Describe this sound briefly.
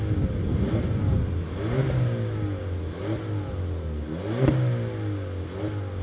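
VW Scirocco 1.4 TSI turbocharged four-cylinder petrol engine being revved repeatedly at a standstill through a 2.5-inch stainless steel Cobra Sport performance exhaust.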